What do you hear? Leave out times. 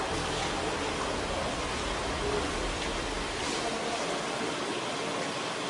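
Steady, even rushing noise like running water, with a few faint clicks.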